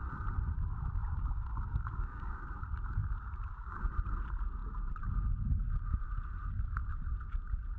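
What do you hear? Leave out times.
Muffled underwater sound: a low rumble of moving water and surge that swells and fades irregularly, with a steady higher hiss over it.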